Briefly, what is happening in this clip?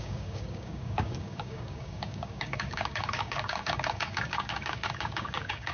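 Eggs being beaten with chopsticks in a bowl.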